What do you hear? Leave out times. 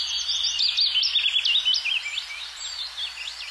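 Small birds chirping and trilling, several high calls overlapping in quick runs.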